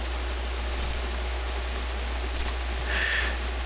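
Computer mouse clicks: a quick double click about a second in and another pair of clicks a second and a half later, over a steady low hum. A short soft noise follows near the end.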